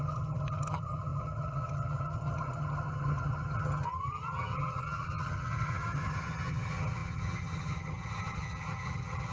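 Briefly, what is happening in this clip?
Electric bike ride played back fast.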